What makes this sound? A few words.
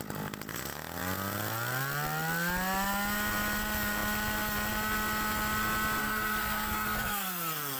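brush cutter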